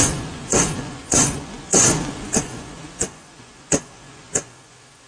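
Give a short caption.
Stylus tapping on an interactive touch-display screen.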